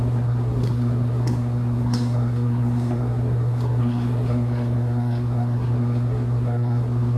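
A steady low hum with a fainter higher tone above it, and scattered faint clicks and smacks from someone chewing fries.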